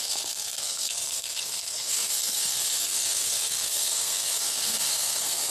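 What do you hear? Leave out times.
Spice paste sizzling in hot oil in an iron kadai.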